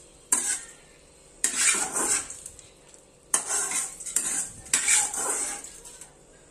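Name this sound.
spoon scraping pan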